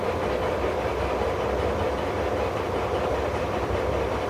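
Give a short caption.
Diesel engine of a Harzkamel, the narrow-gauge diesel locomotive of the Harz narrow-gauge railways, running steadily as the locomotive rolls slowly along, heard from its cab: an even drone with a steady hum over a low rumble.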